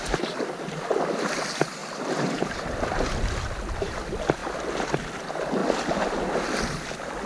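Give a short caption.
Flowing river water under wind buffeting the microphone, with rustling and scuffing of movement along the bank.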